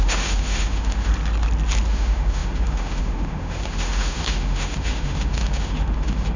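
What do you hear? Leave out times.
Plastic bubble wrap crinkling and crackling as it is handled, in irregular crackles.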